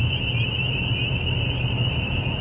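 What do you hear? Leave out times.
A dense, shrill chorus of calls held at one high pitch with a fast shimmer, which the speaker calls cicadas, over the low rumble of the car driving along.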